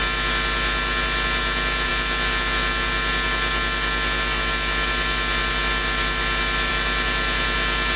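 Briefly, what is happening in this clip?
Steady electrical mains hum and hiss on the audio line.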